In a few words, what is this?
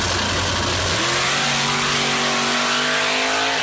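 car engine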